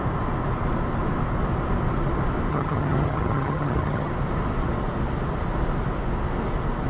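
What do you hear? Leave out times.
Steady road noise inside a car cruising at about 65 mph on the highway: tyre and engine noise at an even level throughout.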